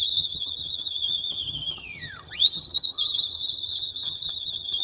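Pigeon flyer's loud whistle: two long, warbling blasts, each held at one high pitch and falling off at the end, signalling the flock of pigeons in the air.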